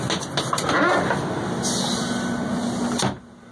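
Wooden cabin doors and panels being handled: several knocks and clicks, then a sharp click a little over three seconds in, after which the sound drops out abruptly.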